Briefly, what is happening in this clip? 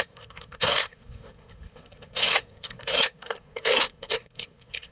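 Aluminum burst studs clicking and clinking as they are handled and set by hand into the bolt holes around a Roots supercharger's base.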